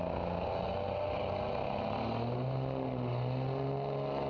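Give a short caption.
Diesel pickup truck engine at full throttle pulling a weighted sled, loud and steady. Its pitch rises and falls as it passes, with black exhaust smoke showing under load.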